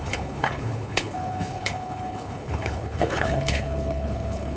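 Stainless steel sauté pan tossed over a gas range and stirred with metal tongs: several sharp metallic clinks and knocks scattered through, over a steady low hum.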